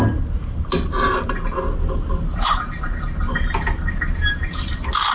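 A stainless milk pitcher handled under an espresso machine's steam wand: a few light metal clicks and knocks, then near the end a short hiss as the steam valve is opened.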